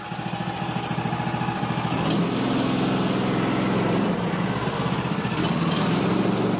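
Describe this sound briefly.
Woodland Mills HM130 Max band sawmill's gasoline engine running.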